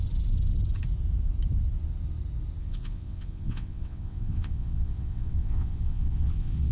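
Scattered light metallic clinks of a wrench and the serpentine belt tensioner as the tensioner is held back and the belt is routed, over a steady low rumble.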